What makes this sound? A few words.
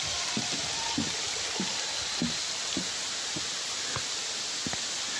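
footsteps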